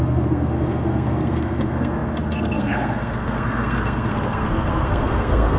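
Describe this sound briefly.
Engine of a passing motor vehicle running steadily with a low hum.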